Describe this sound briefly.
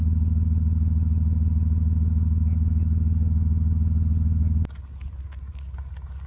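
1997 Toyota Supra's inline-six idling steadily at the exhaust tip, a deep even drone.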